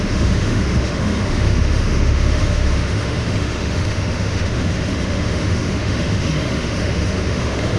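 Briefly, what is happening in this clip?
Steady road and engine noise inside a Ford Focus cabin cruising at highway speed.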